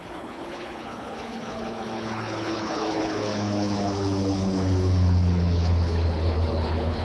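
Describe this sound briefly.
Airplane flying over.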